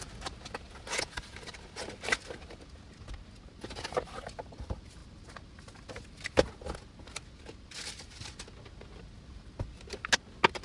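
Cardboard box and paper packaging being opened and handled: scattered rustles and crinkles, with a few sharper clicks and taps about six and a half seconds in and again near the end as the handheld scan tool is lifted out.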